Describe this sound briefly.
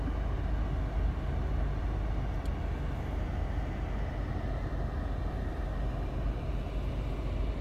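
Steady low rumble of vehicles and road traffic.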